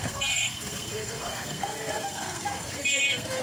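A vehicle horn gives two short, high-pitched toots about two and a half seconds apart, over the chatter of a busy street market.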